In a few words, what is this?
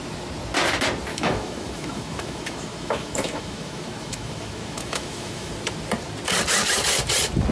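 cordless drill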